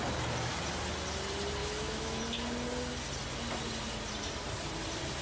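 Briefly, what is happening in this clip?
Sawmill band saw running with a steady low hum.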